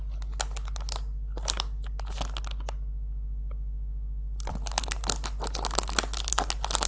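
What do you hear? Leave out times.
Plastic wrapper of a blueberry mochi snack crinkling in the hands in a few short spells.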